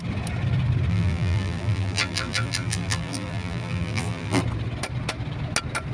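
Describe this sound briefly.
Hammer striking a steel drift against the pinion bearing assembly in a truck differential carrier: sharp metal-on-metal taps in quick bursts of several strikes. A steady low engine hum runs underneath.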